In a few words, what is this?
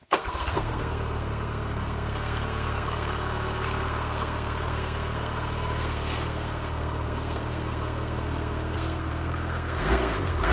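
snowmobile engine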